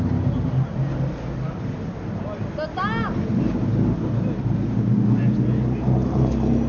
venezia zattere
s.maria del rosario